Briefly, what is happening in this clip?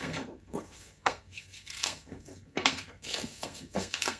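Hands sorting through small die-cast model parts and paper on a work board: a run of light, irregular clicks, scrapes and rustles.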